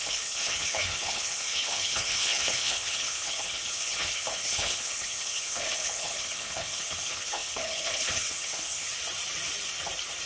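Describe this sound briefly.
Chopped tomatoes and onions sizzling in oil in a metal pot, with a wooden spoon stirring and scraping against the pot.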